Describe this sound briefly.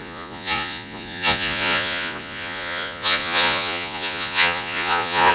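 Wire whisk stirring sugar, butter and milk in a saucepan, scraping and clinking against the sides of the pan in uneven strokes, with a few sharper clinks.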